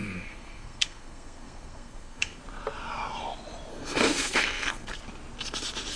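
A man eating a steak rice burger close to the microphone: a few sharp clinks of a fork and knife, then a bite and wet chewing, loudest about four seconds in.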